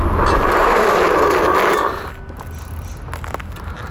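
A locked fat tire of an electric bike skidding on asphalt under hard braking. It is a loud, rough skid of under two seconds that cuts off suddenly as the bike stops.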